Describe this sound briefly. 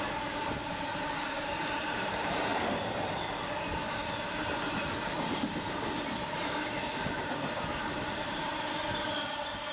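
Freight steel train of hooded coil wagons passing through on the near line: a steady, loud rumble and rattle of wagon wheels on the rails.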